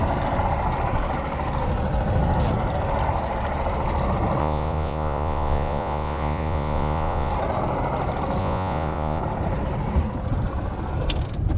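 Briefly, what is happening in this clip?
Small boat under way on a two-stroke outboard motor, running at a steady pace, with wind and water noise.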